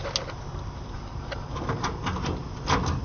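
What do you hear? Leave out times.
Hand work on AC unit wiring: scattered small clicks and scrapes of wire and tools being handled, over a low steady background rumble.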